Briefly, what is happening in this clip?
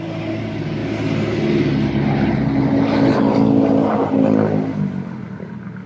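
A motor vehicle passing on the road.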